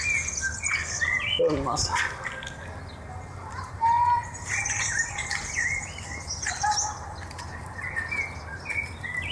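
Several small birds chirping and twittering in the trees, short repeated calls throughout, with a brief human vocal sound about one and a half seconds in.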